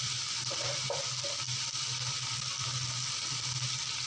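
Hot oil sizzling in a nonstick pot as small bits of food fry in it: a steady hiss with a few faint crackles, over a low steady hum.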